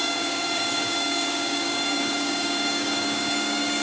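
Steady drone of a Cessna 172SP's four-cylinder Lycoming engine and propeller in level flight, heard from inside the cabin: an even hum with a few steady tones running through it.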